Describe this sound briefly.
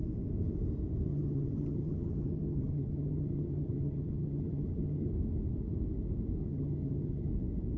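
Cabin noise of a Boeing 737-800 climbing after takeoff, heard inside near the wing: a steady low roar of its CFM56 turbofan engines and the airflow, with a faint steady high whine above it.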